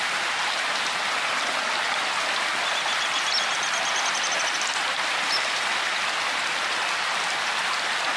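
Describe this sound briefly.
Steady rain falling, an even hiss with a few sharper single drop sounds here and there.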